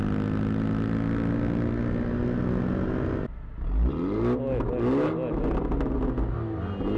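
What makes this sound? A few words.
vehicle engine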